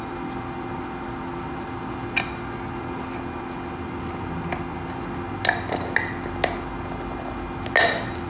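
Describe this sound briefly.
Metal parts of a Honda CBX oil filter assembly clicking and clinking as they are handled: the finned oil filter cover.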